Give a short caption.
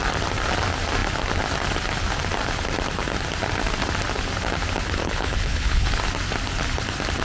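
Steady rain falling, a dense wash of small drop hits.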